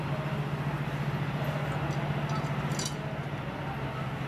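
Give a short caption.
ZSSK Cargo class 131 twin-section electric locomotive passing slowly, with a steady low hum from its traction equipment and the rumble of wheels on rails.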